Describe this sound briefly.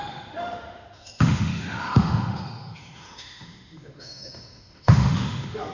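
Volleyball rally.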